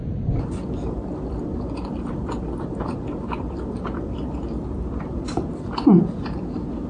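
Close-up chewing of a soft flour-tortilla taco: faint, wet mouth clicks and smacks. About six seconds in comes a brief, louder sound falling in pitch.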